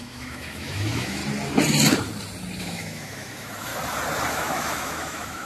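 Watercraft engine running offshore with a low, slightly varying drone, and a brief loud rush of noise about one and a half seconds in.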